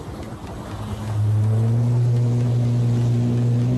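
Yamaha WaveRunner jet ski engine under way, with wind and water rushing over the microphone. About a second in, the engine's steady note grows loud, creeps up in pitch, then steps up sharply near the end as the throttle opens further.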